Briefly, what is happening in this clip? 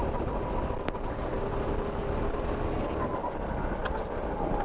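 Go-kart engine running hard from the driver's seat, its pitch slowly rising and falling as the throttle is worked through corners and straights.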